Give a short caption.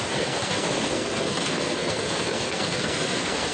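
Freight cars of a passing freight train (covered hoppers, boxcars and tank cars) rolling by close: a steady rumble and clatter of steel wheels on the rails, dipping briefly a few times.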